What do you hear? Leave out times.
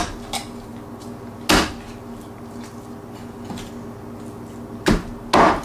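Meat cleaver chopping a raw chicken on a cutting board: about a dozen sharp, separate chops at irregular intervals, with quieter handling of the meat between them, over a low steady hum.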